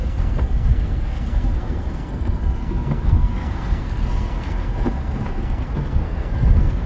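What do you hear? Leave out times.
Mercedes-Maybach G 650 Landaulet's twin-turbo V12 running as the truck drives slowly over a dirt track: a steady low rumble with scattered clicks and knocks.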